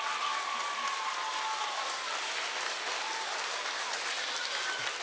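An audience of schoolchildren applauding, a steady patter of many hands clapping, with a few voices calling out over it in the first couple of seconds.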